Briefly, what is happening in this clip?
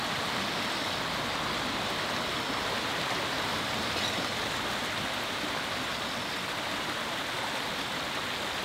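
Running water, a steady even rush.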